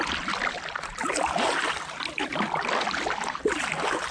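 Kayak paddle dipping and splashing in river water, with water dripping and gurgling around the boat in a steady, irregular patter of small splashes.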